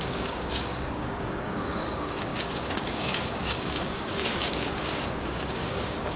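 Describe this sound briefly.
Shiba puppy's paws and toys rustling in dry grass as it plays, with faint scattered rustles and clicks.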